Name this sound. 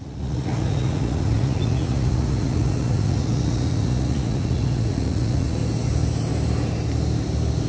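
city ambience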